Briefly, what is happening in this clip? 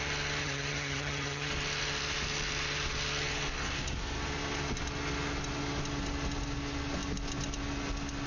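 1956 Johnson Javelin 30 hp two-cylinder two-stroke outboard running steadily as the boat is under way.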